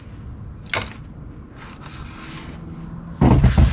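A metal ladle clinks once as it is set down in a ceramic sauce bowl, about a second in. Near the end comes a louder, low rumbling thud.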